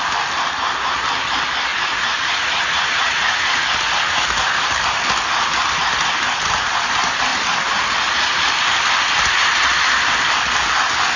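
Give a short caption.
Three-rail model train running around its track, heard from a coach it is pulling: a steady running noise of wheels on rails and motor.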